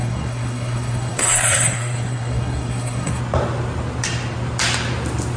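Cutting torch being lit. A loud sharp metallic click with a ringing edge comes about one and a half seconds in, then three shorter clicks over the next few seconds as the flame is lit. A steady low hum runs underneath.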